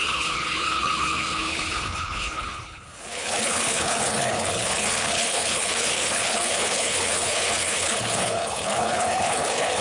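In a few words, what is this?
truck engine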